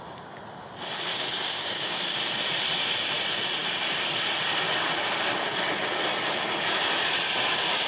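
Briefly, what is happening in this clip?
Small F1 volcano ground fountain firework spraying sparks with a loud, steady hiss. A quieter fuse sputter comes first.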